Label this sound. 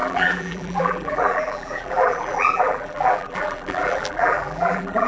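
dog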